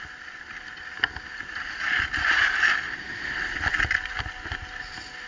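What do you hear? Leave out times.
Skis hissing and scraping over packed snow, swelling and easing with each turn, with wind noise on the microphone.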